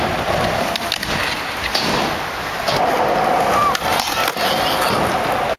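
Skateboard wheels rolling over a smooth skatepark surface, punctuated by several sharp wooden clacks of the board popping and landing.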